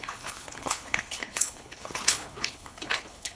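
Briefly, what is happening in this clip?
Close-up eating sounds: chewing and mouth clicks, with scattered light taps of chopsticks and spoons on bowls.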